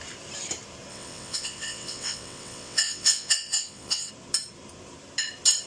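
Metal spoon clinking and scraping on a ceramic plate as pieces of fried fish are pushed off into a pan of sauce: a run of about a dozen quick, ringing clinks, most of them in the second half.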